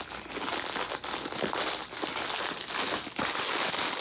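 Clear plastic packaging bag crinkling as it is handled and opened by hand: irregular crackles throughout, with a louder crackle near the end.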